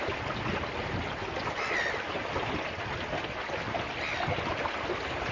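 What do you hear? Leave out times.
Water rushing and lapping along the hull of a small wooden sailing dinghy under way, a steady wash with small irregular slaps of chop against the bow.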